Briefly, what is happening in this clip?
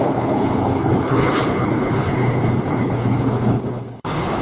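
Road traffic on a coast road: car engines running with a steady hum over tyre and road noise.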